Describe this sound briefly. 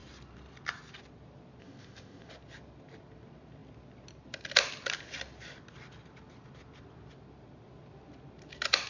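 Hand-held heart border punch clicking and crunching through a strip of scrapbook paper, in short bursts of quick clicks with single clicks between.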